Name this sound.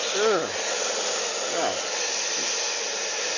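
hair dryer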